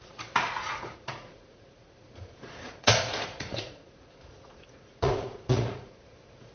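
Light knocks and thunks of hard plastic being handled on a kitchen counter: a blender pitcher and lid gripped and shifted on the blender base, and a plastic food container set down. About five separate handling noises spread over several seconds.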